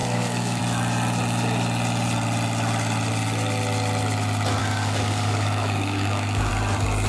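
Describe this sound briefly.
Fiat 100-90 tractor's six-cylinder diesel engine running steadily under load while pulling a five-tine subsoiler through the soil.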